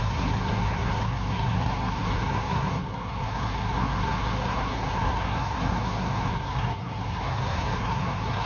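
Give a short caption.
AGT H13R mini excavator's engine running steadily while the boom, arm and bucket are worked hydraulically, its note shifting slightly as the load changes.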